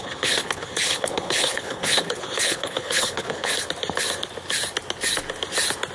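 Vegetable peeler scraping down a raw carrot in quick, even strokes, about two a second. Each stroke is a short rasp, with small sharp ticks between the strokes.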